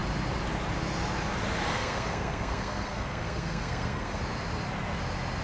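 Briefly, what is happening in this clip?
Road traffic.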